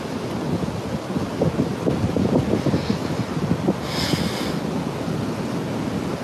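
Steady wind rumbling on a phone's microphone in the open air, with a few soft crunches of footsteps on sand about one and a half seconds in and a brief hiss about halfway through.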